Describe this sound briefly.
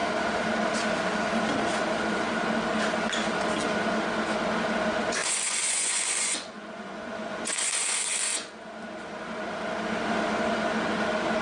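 MIG welder (Hobart Handler 140) laying short welds on steel.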